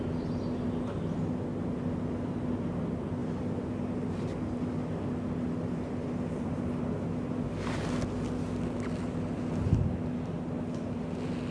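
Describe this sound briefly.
A steady low mechanical rumble with a constant low hum.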